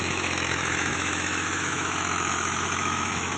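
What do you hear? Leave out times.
Fiat 640 tractor's diesel engine running under load while it pulls a chisel plough through the soil, with scattered knocks and rattles.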